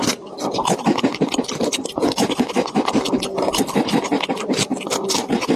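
Potato chips crackling and rustling as they are handled in a chip tube: dense, irregular crunchy crackles, several a second.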